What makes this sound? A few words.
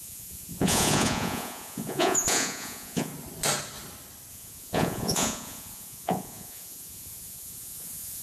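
extractor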